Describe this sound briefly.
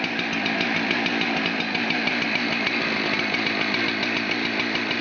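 Husqvarna 372 XPW chainsaw's two-stroke engine running steadily at an even speed throughout.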